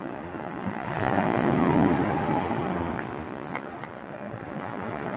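Small sea waves washing in over a rocky shore and swirling around the rocks, the surf swelling about two seconds in, easing off and building again near the end.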